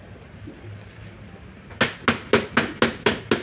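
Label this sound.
wooden sticks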